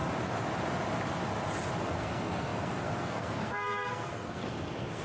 Grand Central - 42 St, New York, NY 10017, USA - Five blocks up Lexington Ave.
Five blocks up Lexington Ave.